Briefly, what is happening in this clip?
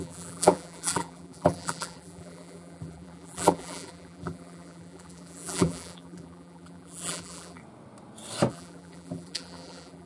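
Knife cutting salad vegetables on a cutting board.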